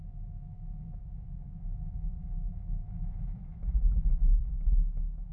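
Toyota FJ Cruiser driving over snow-covered pavement: a steady low rumble of engine and tyres with a faint steady whine above it, the rumble growing louder for about a second near the middle.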